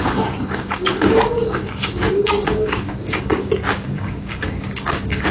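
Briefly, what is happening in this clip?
Close-miked chewing of rice and spinach eaten by hand, with crunching of crispy fried salted fish (gereh eyek) and many small wet mouth clicks.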